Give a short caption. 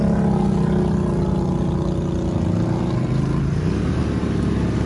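ATV engines running at a low, fairly steady throttle as the quads wade through a creek.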